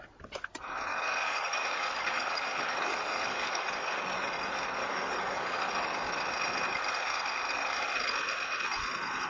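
A few clicks as the drill is set up, then a metal lathe starts about half a second in and runs steadily with a steady whine, drilling the 1/4-20 tap-drill hole into the hex nut blank with a drill chuck in the tailstock.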